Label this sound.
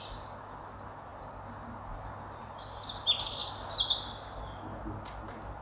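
songbird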